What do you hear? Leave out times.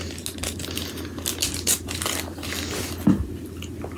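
Packaging being crinkled and torn open, in irregular crackles.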